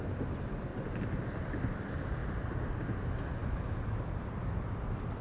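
Steady wind noise on the microphone, a low rumble and hiss, with a few faint ticks.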